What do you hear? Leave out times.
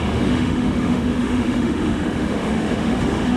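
A long rake of Trenitalia passenger coaches rolling past: a steady noise of steel wheels running on the rails, with clacking over the rail joints.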